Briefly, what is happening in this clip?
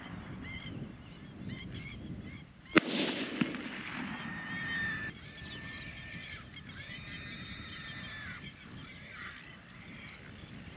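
Rifle shots across open swamp.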